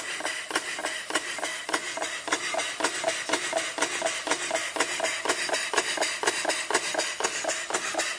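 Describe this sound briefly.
Model stationary steam engine driving a water pump, running on compressed air.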